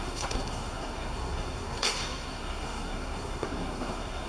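A single sharp metallic clink with a short ring about two seconds in, among a few faint handling knocks, from hands working the belt and pulleys on a steel rider-mower cutting deck.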